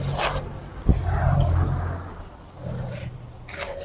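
Thin plastic carrier bags of groceries rustling as they are handled, in several short crinkly bursts, with a single knock about a second in.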